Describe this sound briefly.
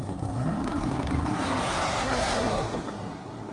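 Mustang drag car's engine idling at the starting line.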